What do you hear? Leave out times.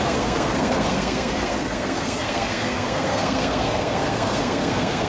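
A long freight train of loaded autorack cars rolling past at speed, a steady rumble of steel wheels on rail with a clickety-clack and faint, intermittent wheel squeal.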